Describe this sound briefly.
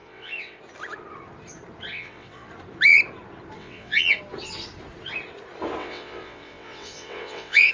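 Cockatiels in a cage chirping over and over in short calls that sweep in pitch.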